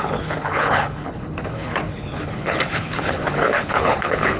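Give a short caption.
Hockey skates scraping and gliding on rink ice, with hockey sticks clicking against the ice and puck.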